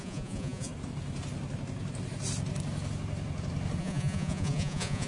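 Small diesel engine of a four-wheel diesel-hydraulic miniature railway locomotive running steadily as it hauls a passenger train, a low drone that grows a little louder about halfway through, with a few light clicks.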